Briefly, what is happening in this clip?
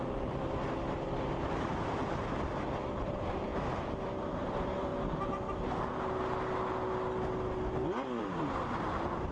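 Motorcycle engine running at road speed, heard from the rider's seat, with rushing wind and road noise.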